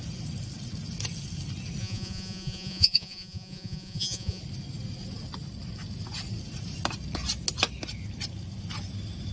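A small metal spoon and spatula clinking and scraping in a miniature steel pot while a masala gravy is stirred: scattered light clinks, with a sharper double clink about three seconds in and quicker clinks later on.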